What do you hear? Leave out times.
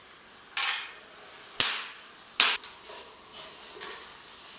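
Sharp clacks from a hand-held adhesive applicator gun being worked while laying beads of adhesive.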